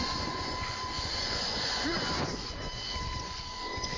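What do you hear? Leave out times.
Wind and tumbling snow rushing over an action camera's microphone as a snowboarder is carried in an avalanche.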